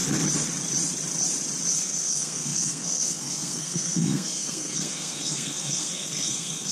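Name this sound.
insect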